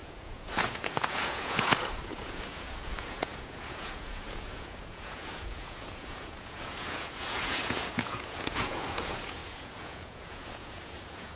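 Rustling of thick winter clothing and mittens with crunches in the snow as an ice angler moves about at the hole, loudest in bursts about a second in and again around eight seconds, with a few sharp clicks.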